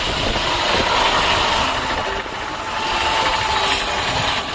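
Vehicle on the move: steady engine and road noise.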